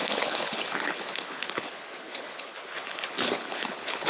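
Boots stepping on loose desert gravel and rock: scattered, irregular crunches and clicks that thin out around the middle.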